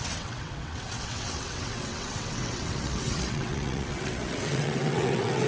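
Hand-held grinder running with a steady hiss and hum as it buffs the damaged rubber of a tractor tyre's wall. A whine comes in and rises near the end.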